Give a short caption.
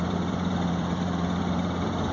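Robinson helicopter in cruise flight, heard from inside the cabin: the engine and rotors drone steadily.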